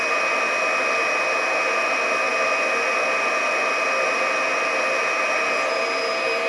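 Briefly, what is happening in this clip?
Kirby vacuum cleaner running in blow mode, pushing air into a filter bag: a steady motor whine over rushing air.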